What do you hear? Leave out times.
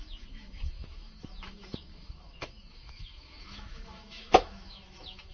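Birds chirping in scattered short, falling calls.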